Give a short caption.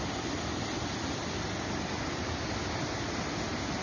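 Waterfall pouring down a rock face, a loud, steady, unbroken rush of falling water.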